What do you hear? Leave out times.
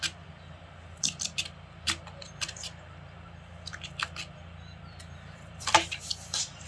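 Scratching and tapping on a weathered wooden bench seat: irregular sharp scratches and clicks.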